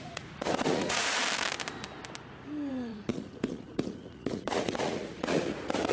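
A 25-shot firework cake firing: a quick series of sharp launch thumps and bursting reports, with a second-long rush of dense noise just after half a second in.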